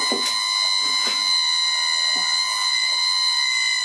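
Electric motor fed by a VFD at 10 Hz, giving a steady high-pitched whine with overtones and a few faint ticks, while the lathe's step pulley is gripped by hand to try to stall it.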